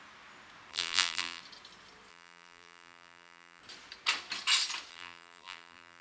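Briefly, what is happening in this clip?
Level-crossing barrier booms coming down and landing on their rests.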